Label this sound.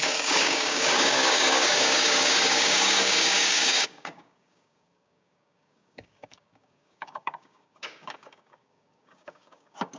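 power driver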